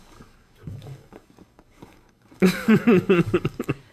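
A person laughing in a run of short bursts, starting about two and a half seconds in after a quiet stretch with faint handling sounds.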